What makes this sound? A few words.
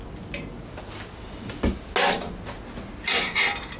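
dishes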